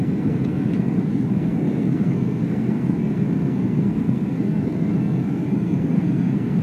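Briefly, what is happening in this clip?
Steady cabin noise of a Boeing 737 on descent to land, heard from a window seat beside the turbofan engine: an even, low rumble of engine and airflow.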